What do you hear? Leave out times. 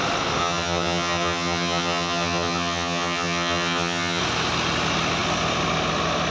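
A tractor's diesel engine running steadily under load, driving a Sultan wheat thresher whose drum and fan add an even, loud rushing noise as wheat sheaves are fed in.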